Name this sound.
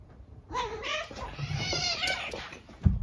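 cat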